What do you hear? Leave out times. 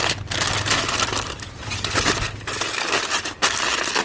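Aluminium foil crinkling as a whole raw chicken is wrapped in it and folded by hand.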